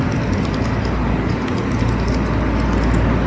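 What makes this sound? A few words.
budgerigar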